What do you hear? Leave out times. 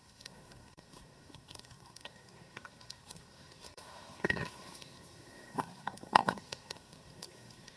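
Cooking and food-preparation handling sounds: scattered light clicks and knocks of utensils and dishes, with a few short scrapes.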